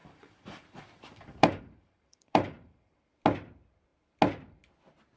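A U.S. Optics SVS 1-6x riflescope, in its mount, smacked hard against a painted wooden wall: two lighter knocks, then four sharp thunks about a second apart. This is a deliberate impact torture test of the scope's durability and zero.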